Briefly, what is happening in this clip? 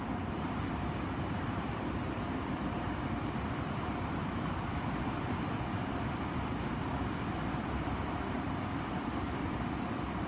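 Tunnel car wash dryer blowers running: a loud, steady rush of air with a constant whine.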